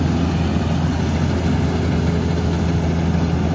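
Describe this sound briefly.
Tractor engine running steadily while driving a straw reaper that chops wheat stubble into bhusa and blows it through a pipe into a trolley. It is a continuous low drone.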